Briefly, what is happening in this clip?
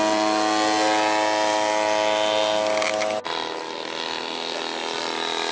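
Piston engine of a radio-controlled model airplane throttling up.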